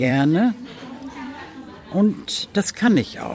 Slavi talks with Lilo (78) … "this is my ideal place to be, almost like home… I enjoy to knit here… I enjoy being among the young mums and children.."
the recording was produced during a three weeks media training for women in a series of events at African Tide during the annual celebration of International Women’s Day.
Dortmund, Germany, 22 February 2018, 13:30